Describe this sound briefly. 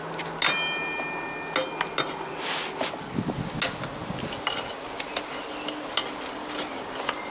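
Metal parts of a scooter's rear wheel assembly clinking and knocking as the wheel, spacers and loose brake caliper bracket are worked into place.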